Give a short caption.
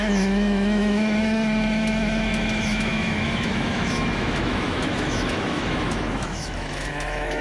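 Small glow-fuel nitro engine of a Tamiya TNS-B RC truck running at high revs under varying throttle.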